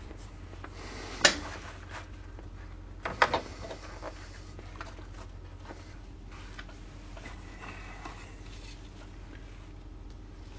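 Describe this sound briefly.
Tools being handled and set down on a wooden workbench during leatherworking: scattered clicks and knocks.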